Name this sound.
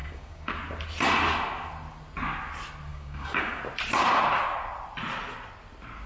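tennis racket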